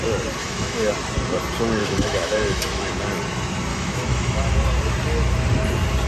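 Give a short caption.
Low engine rumble with faint voices.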